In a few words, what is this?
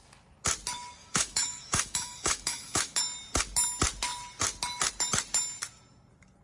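pistol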